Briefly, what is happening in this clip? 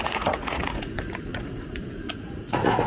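Camp cooking.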